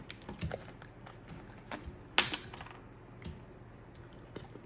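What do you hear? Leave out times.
A person drinking tea: scattered small clicks and knocks.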